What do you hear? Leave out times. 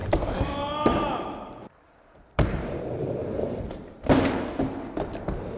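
Skateboard wheels rolling over a wooden mini ramp with a steady rumble.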